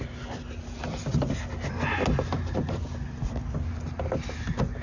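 Scattered clicks and knocks of hands handling plastic parts and cables inside a car door, with one sharper click about two seconds in, over a steady low hum.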